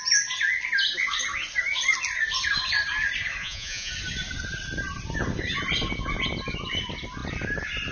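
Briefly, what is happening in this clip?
Several white-rumped shamas (murai batu) singing at once, a dense, overlapping chorus of whistled phrases and trills from birds competing in a contest.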